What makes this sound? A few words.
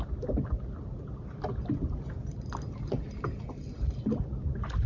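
water lapping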